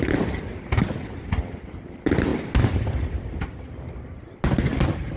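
Aerial firework shells bursting overhead: a string of sharp bangs, each followed by a rolling echo, coming in clusters with short gaps between. The sharpest bang falls about two and a half seconds in.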